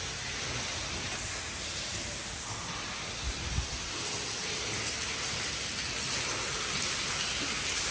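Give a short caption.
A steady, even hiss that grows slowly louder.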